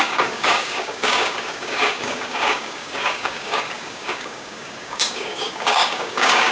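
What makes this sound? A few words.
chewing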